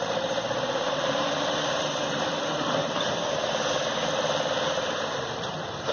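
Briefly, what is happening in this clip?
Mahindra tractor's diesel engine running under load as it hauls a loaded trolley over muddy ground.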